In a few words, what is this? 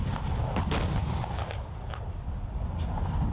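gunfire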